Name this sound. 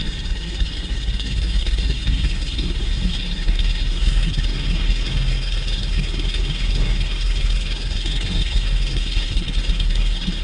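motorcycle engine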